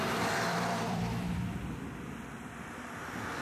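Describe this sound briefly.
Convoy of fire-brigade and Red Cross trucks driving past one after another, engine and tyre noise swelling and fading as each goes by.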